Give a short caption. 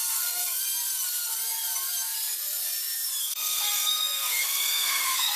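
Electric die grinder with a rotary carving burr grinding into wood, its high whine wavering up and down as the burr bites and eases.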